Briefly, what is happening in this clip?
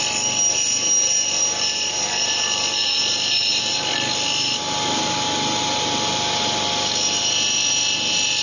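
Bench grinder running with an iron hammer head pressed to its abrasive wheel.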